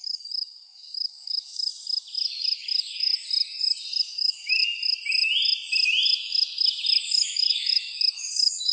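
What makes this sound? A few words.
birds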